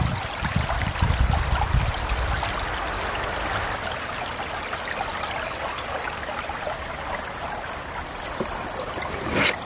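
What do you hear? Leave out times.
Shallow creek rippling and babbling steadily over stones.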